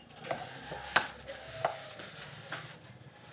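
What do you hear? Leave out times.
Metal spoon stirring oatmeal in a ceramic bowl, clinking and scraping against the bowl in irregular taps, most of them in the first two-thirds.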